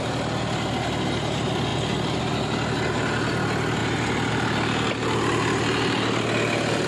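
John Deere 5210 tractor's three-cylinder diesel engine running steadily under load, driving a 7-foot rotavator working fully lowered in the soil.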